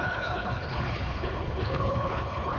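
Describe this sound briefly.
Basketballs bouncing on a hardwood court in a large indoor gym, with players' voices in the background.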